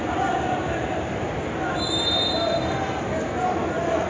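A referee's whistle gives one steady, high-pitched blast of about a second, starting about halfway through, over the steady murmur of a gym crowd.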